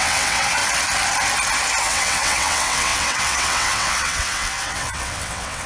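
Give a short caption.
Bassett-Lowke tinplate O gauge train, a battery-electric LMS 2P locomotive hauling open wagons, running along the garden track with a steady rolling noise and a few faint clicks.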